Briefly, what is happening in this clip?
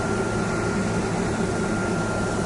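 John Deere T670i walker combine running steadily while harvesting wheat: a continuous, unchanging engine and threshing hum.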